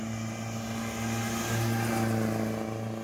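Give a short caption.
A 1972 Premier President car's engine and exhaust as the car drives past.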